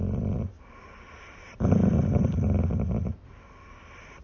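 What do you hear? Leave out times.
A dog growling low in four short bursts.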